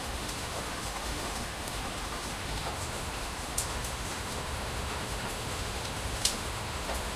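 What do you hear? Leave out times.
Steady rain falling.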